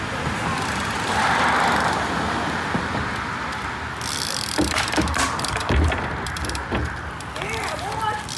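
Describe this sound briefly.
BMX bike ridden on an asphalt driveway, with tyre noise and several sharp knocks as the wheels come down on the ground and on a plywood kicker ramp.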